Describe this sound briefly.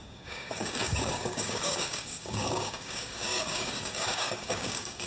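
Polystyrene foam packing pieces and bubble wrap being handled and pulled out of a cardboard shipping box: irregular crinkling, rustling and scraping, with a few soft knocks.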